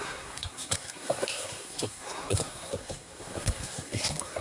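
Scattered small clicks and knocks, the sharpest at about a half, two and three and a half seconds in: tools and parts being handled around a car's engine while reaching for the oil filter.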